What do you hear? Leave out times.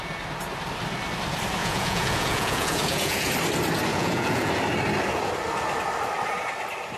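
Steam-hauled passenger train passing at speed.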